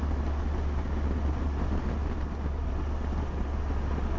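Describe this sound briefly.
Motorcycle engine running under way with loud, steady wind rumble on the microphone.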